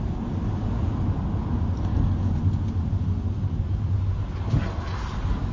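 A car's engine and tyre noise heard from inside the cabin while driving slowly, a steady low hum.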